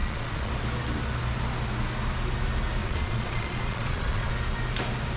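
Steady low hum of shop ventilation, with two faint clicks, about half a second in and near the end, as a car door's inner trim panel is worked off the door.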